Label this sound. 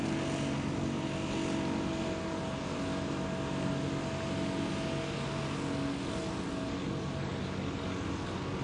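boat engine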